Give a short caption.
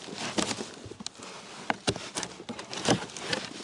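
A cardboard shipping box being handled and opened, with irregular rustling, scraping and knocks of the cardboard, and a leather jacket rustling as it is pulled out.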